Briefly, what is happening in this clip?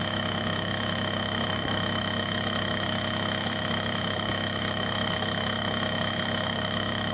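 Homemade flame-heated resonant air engine running, its diaphragm oscillating back and forth with a steady, even hum.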